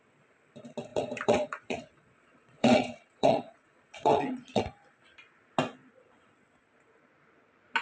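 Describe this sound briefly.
A metal spoon clinking and scraping against a steel pressure cooker as cooked chicken biryani is scooped and turned. There are about nine separate strokes, irregularly spaced.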